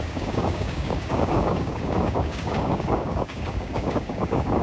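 Rushing, buffeting wind on the microphone out of the open window of a moving local passenger train, mixed with the train's running noise on the track.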